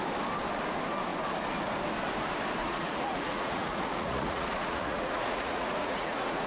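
Ocean surf washing on a beach in a steady rush, with scattered snatches of distant voices.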